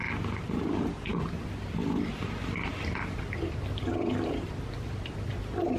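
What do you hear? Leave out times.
Cat eagerly licking and eating a churu lickable treat from a wooden stick, a run of short, irregular mouth sounds.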